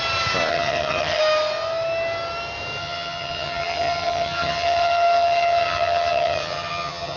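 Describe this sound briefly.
Electric motor and pusher propeller of a foam RC park jet whining in flight: one steady tone with overtones.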